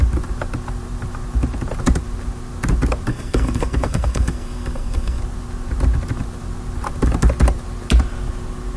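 Typing on a computer keyboard: an irregular run of key clicks, with one louder key strike near the end.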